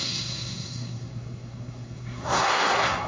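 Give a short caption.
A man's deliberate yoga breathing.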